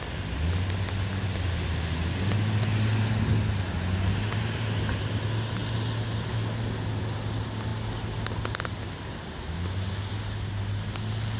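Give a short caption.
Cars driving through deep floodwater on a street: engines humming under a steady wash of water and spray from the tyres.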